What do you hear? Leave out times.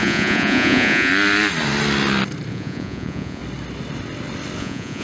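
Motocross bike engine revving hard, its pitch rising and falling with the throttle.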